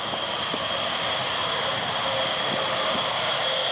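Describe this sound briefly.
AMX attack jets' Rolls-Royce Spey turbofans running at takeoff power.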